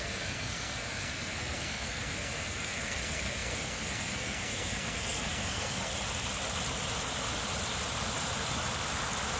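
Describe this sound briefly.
Creek water running over rocks: a steady rushing wash.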